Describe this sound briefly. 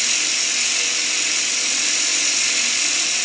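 Small homemade steam engine fed from a pressure cooker running steadily, a mechanical whirr and clatter over a constant hiss of steam, as it spins a small 12-volt DC motor used as a generator.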